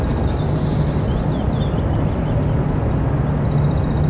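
Rural outdoor ambience: a steady low hum under a bed of noise, with short spells of fast, high chirping trills a few times.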